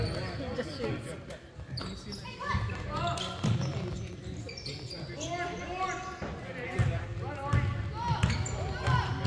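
A basketball being dribbled on a hardwood gym floor, sharp bounces echoing in a large hall, with players and spectators calling out at intervals.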